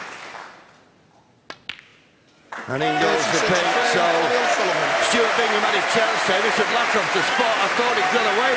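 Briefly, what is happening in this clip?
Snooker audience applauding in three bursts, with a single sharp ball click just before the first. The last burst is longer and louder.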